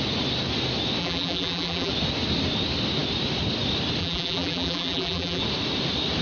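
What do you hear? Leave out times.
Steady machinery noise on a factory floor: an even hiss with a low hum beneath it, constant in level.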